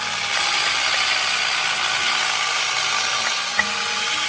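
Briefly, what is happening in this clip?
Electric power tool cutting into wood, its motor whine dipping again and again as it bites in and recovering as it eases off, over a rasping hiss.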